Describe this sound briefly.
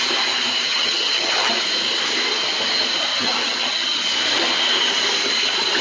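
Milwaukee M18 drum drain machine running a 7/8-inch cable down a clogged floor drain: a steady high motor whine with scattered clicks and rattles from the spinning cable.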